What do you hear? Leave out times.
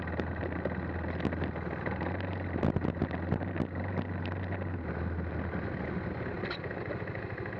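KTM 390 Adventure's single-cylinder four-stroke engine running at low, fairly steady revs on a climbing dirt track.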